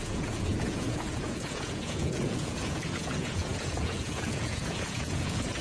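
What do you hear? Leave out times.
Heavy hailstorm: a dense, steady clatter of hailstones pelting the ground and the water of a pool.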